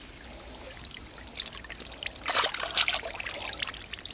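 Shallow water splashing and trickling as it is stirred by hand, with a short run of louder splashes about two and a half seconds in.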